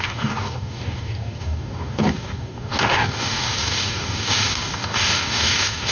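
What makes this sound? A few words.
compost pouring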